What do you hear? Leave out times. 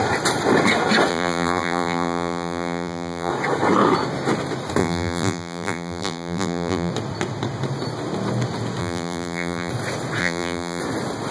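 Pembroke Welsh Corgi puppy making short grunting and yipping sounds in brief bursts while it plays.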